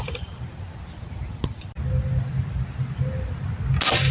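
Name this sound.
air rifle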